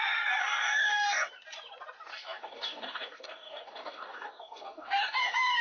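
Bantam roosters crowing twice: one crow right at the start, lasting about a second and a half, and another beginning about four and a half seconds in, with hens clucking in between.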